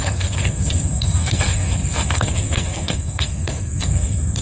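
Wooden pestle pounding chilies and shallots in a stone mortar (Indonesian ulekan and cobek): a string of sharp, irregular knocks, roughly two or three a second.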